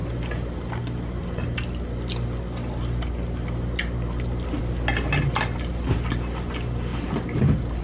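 Close-up eating sounds: a plastic fork clicking and scraping on the plate while picking up food, and wet chewing. Several sharper clicks come in the second half, over a low steady hum.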